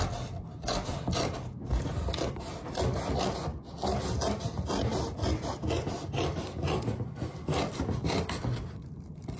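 A knife sawing back and forth through corrugated cardboard, with rough rasping strokes about two a second and a short pause near the end.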